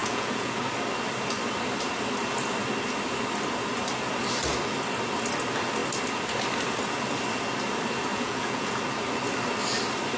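Steady hiss from a covered pot cooking on the stove, with scattered faint crackles. One sharp click stands out about four seconds in.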